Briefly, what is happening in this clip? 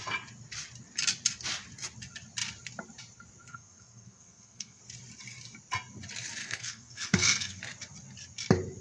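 Hard tools knocking and clinking on terrazzo floor tiles: scattered clinks.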